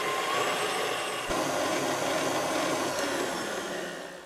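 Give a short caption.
KitchenAid stand mixer running steadily, its wire whisk whipping egg whites in a stainless steel bowl toward stiff peaks.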